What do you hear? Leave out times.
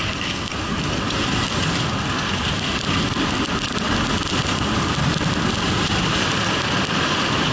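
Continuous rushing noise of skiing downhill: wind rushing over a body-worn camera's microphone together with skis hissing and scraping on groomed snow.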